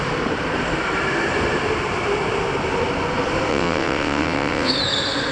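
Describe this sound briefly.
Electric go-kart motor whining with its pitch drifting slowly up and down as the kart speeds up and slows, over steady wind and tyre noise on a helmet-mounted camera.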